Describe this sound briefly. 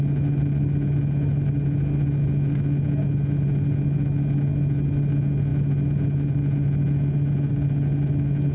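Cabin drone of an Airbus A340-600 on final approach with flaps extended, its four Rolls-Royce Trent 500 turbofans running steadily.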